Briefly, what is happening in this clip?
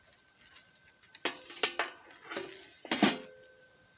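Scattered sharp knocks and clicks from handling the wooden chimney-cake (kürtőskalács) rollers and baking tools.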